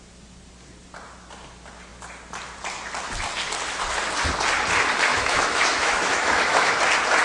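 Audience applause: a few scattered claps about a second in, building over the next few seconds into a full round of clapping from a crowd.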